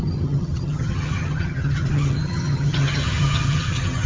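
Small electric gear motors of a remote-controlled robot car with a robot arm, running over a steady low hum; the motor sound grows louder and higher about three seconds in.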